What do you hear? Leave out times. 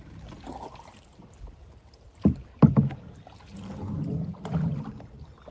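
Canoe being paddled: paddle strokes swishing and splashing in the river water, with several sharp knocks of a paddle against the canoe's hull.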